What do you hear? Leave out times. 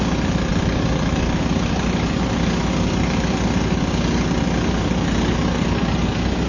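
A steady engine drone, like a motor idling, at an even level with no breaks.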